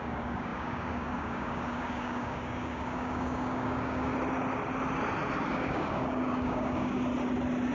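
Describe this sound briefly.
A vehicle's engine passing by.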